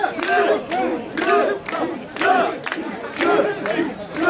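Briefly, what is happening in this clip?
Many male mikoshi bearers shouting a rhythmic carrying chant together, short calls repeating in a steady beat as they shoulder and bounce the portable shrine. Sharp clicks run through the chanting.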